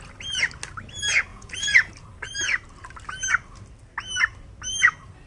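Kadaknath chick giving shrill distress peeps while held and bathed in a bucket of medicated water: about two calls a second, each rising and falling. The calls stop a little after five seconds in.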